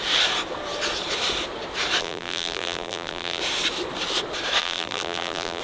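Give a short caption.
Hands working soft dough on a floured wooden board: irregular soft rubbing and scraping strokes.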